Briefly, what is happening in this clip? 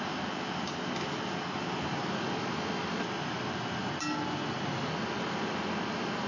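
Steady ventilation noise in a kitchen, with a few light metal clinks against stainless-steel cookware. The clearest clink.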